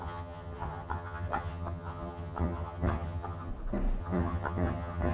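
Stylus writing on a tablet surface: light scratching strokes and small taps as letters are drawn.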